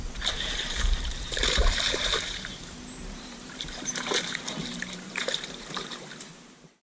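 A small hooked bass splashing and thrashing at the water's surface as it is reeled toward a boat, in irregular bursts of splashing with clicks from the rod and reel. The sound cuts off abruptly near the end.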